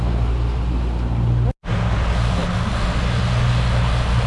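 Boat engine running steadily under way, a constant low drone with a wash of rushing wind and water over it. The sound cuts out completely for an instant a little under two seconds in, then resumes.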